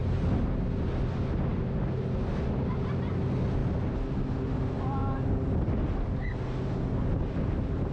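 Boat running at speed through the swell: rushing water and spray off the hull with heavy wind on the microphone, over the steady drone of a Honda BF150 four-stroke outboard.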